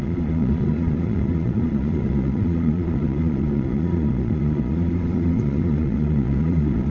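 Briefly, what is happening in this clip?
Cabin noise of a Boeing 737-800 taxiing, its CFM56 jet engines running at idle: a steady low rumble with a faint steady whine above it.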